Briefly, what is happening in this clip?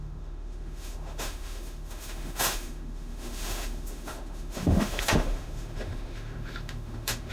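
Several separate sharp knocks and clatters.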